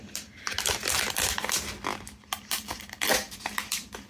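Clear plastic packaging crinkling and crackling in irregular bursts as it is handled and pulled open, with one sharper crackle near the end.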